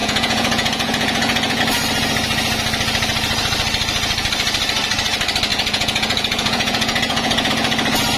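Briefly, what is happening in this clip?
Sawmill band saw running steadily while a squared log is fed through it, the motor noise and the blade's cutting noise going on without a break.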